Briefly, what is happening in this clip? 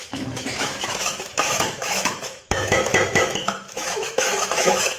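Metal spoon stirring and scraping around a large metal bowl, mixing chopped vegetables and peanuts: continuous irregular scraping and clinking.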